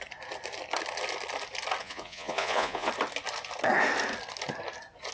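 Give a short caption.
Clear plastic packaging, a bag and blister tray, crinkling and crackling irregularly as hands pull and twist at it to free a taped-down piece.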